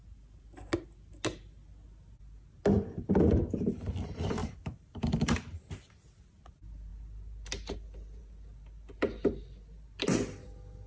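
Scattered metal knocks and clicks from an espresso portafilter being handled and locked into the group head of a Sage Barista Pro, the loudest cluster about two and a half seconds in. Near the end a glass is set down on the drip tray with a sharp click.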